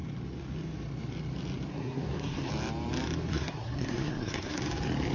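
ATV and dirt bike engines running together, among them a Yamaha Blaster's single-cylinder two-stroke bored out to 260cc. From about halfway an engine revs up with rising pitch several times.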